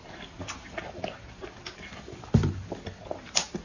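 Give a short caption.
A person biting into and chewing a whole raw zucchini: irregular crisp crunches and wet chewing close to the microphone, with a few sharper bites standing out.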